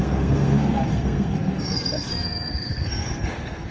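Garbage truck's engine running low as the truck creeps forward, with a thin high brake squeal about two seconds in, lasting about a second, as it slows to a stop at the bins.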